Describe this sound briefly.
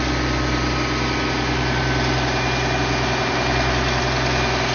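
A boat's engine running steadily underway, a constant deep drone with even tones layered above it, mixed with the rush of water along the hull.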